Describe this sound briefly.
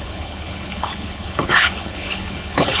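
Onions, tomatoes and peppers sizzling faintly in a frying pan.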